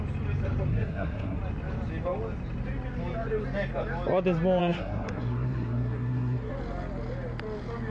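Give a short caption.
A motorcycle engine running steadily at low revs, with people's voices talking over it now and then.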